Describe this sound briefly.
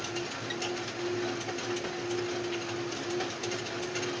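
Tractor engine running while pulling a tine stubble cultivator.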